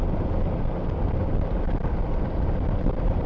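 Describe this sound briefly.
Steady road and wind rumble from a moving vehicle, with an engine running underneath.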